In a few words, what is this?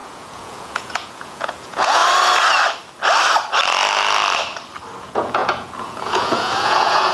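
cordless drill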